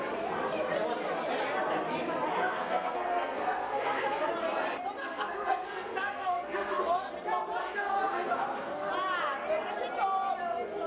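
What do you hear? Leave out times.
Crowd chatter: many voices talking over each other.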